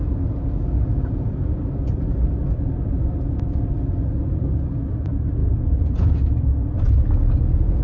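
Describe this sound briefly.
Mercedes Sprinter van's diesel engine and road noise heard from inside the cab while driving, a steady low rumble.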